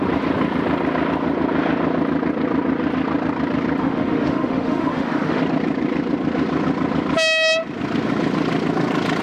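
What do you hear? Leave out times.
A pair of Class 20 diesel locomotives, each with an English Electric eight-cylinder engine, run steadily under load as they haul a train up a climb.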